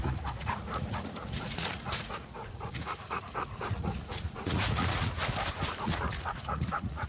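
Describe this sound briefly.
A dog panting fast and rhythmically while it runs, heard close up from a camera strapped to its back. Dry leaves rustle and crunch under its feet.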